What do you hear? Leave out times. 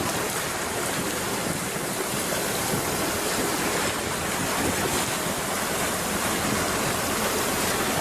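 Wind buffeting the microphone over the steady rush of sea waves, heard from a boat at sea.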